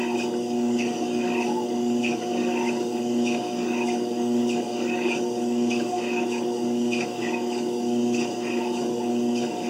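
Home treadmill running: a steady motor hum, with soft footfalls on the belt at a walking pace, a little under two steps a second.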